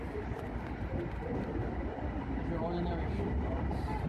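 Long Island Rail Road M7 electric multiple-unit train approaching the station, its rumble and rail noise building steadily, with a thin, steady high tone above it.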